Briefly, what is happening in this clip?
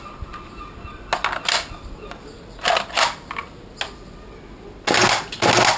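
WE L85A2 gas blowback airsoft rifle firing on full auto in several short bursts, with single shots in between. The bursts are cut short, which the shooter puts down to the gas running out and the cold making the bolt stick.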